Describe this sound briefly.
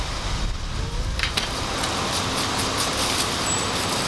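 Street traffic running steadily.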